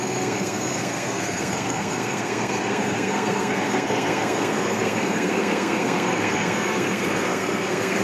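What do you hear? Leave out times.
Steady machinery noise of a running core-filled corn puff extrusion line (extruder, cutter and conveyor).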